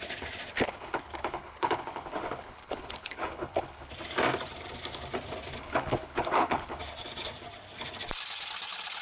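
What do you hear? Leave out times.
A toothbrush scrubbing an electric cooker's hotplate.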